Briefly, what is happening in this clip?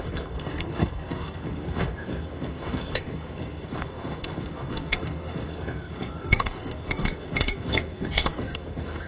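Scattered clinks and knocks of household items being handled, over a steady background hum.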